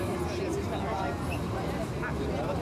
Soundscapes > Urban
Recorded on an iPhone SE.